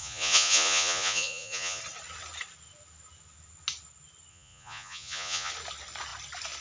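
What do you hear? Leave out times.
Dry palm fronds and leaves rustling and snapping as they are pulled and cleared by hand, with footsteps splashing in shallow swamp water.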